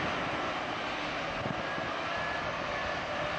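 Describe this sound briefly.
Airbus A320-216's CFM56 jet engines running at taxi power: a steady rush with a faint high whine that drifts slightly in pitch.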